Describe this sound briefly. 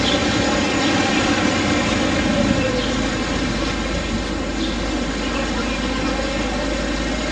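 Steady outdoor background noise.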